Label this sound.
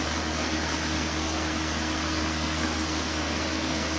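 crop sprayer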